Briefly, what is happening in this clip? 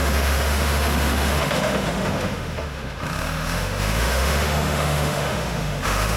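John Deere 450G crawler dozer's diesel engine running as the machine drives across gravel on its freshly rebuilt transmission. A high whine rises and falls several times over the engine.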